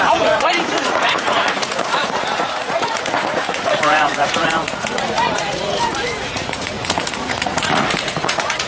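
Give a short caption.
Paintball markers firing.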